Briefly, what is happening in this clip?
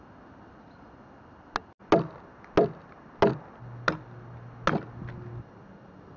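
Fiskars X7 hatchet chopping wood.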